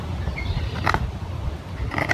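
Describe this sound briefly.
A Helle Sigmund knife carving dead, dry trembling aspen.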